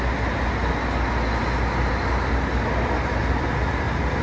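Busscar intercity coach's diesel engine running with a steady low rumble, under the even hiss of the bus terminal.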